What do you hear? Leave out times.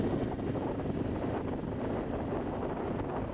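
A vehicle driving over a rough gravel road.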